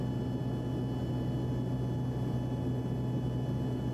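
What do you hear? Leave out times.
Embraer 145 jet cabin noise: the steady drone of its turbofan engines and airflow, a deep hum under an even rush, with several faint steady whine tones above it.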